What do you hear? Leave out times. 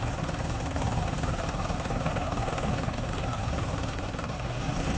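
John Deere 5105 tractor's three-cylinder diesel engine running steadily while the tractor is driven.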